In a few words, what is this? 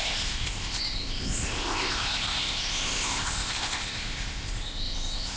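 RC car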